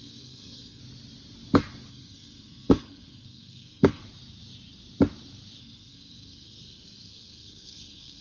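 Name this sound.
hammering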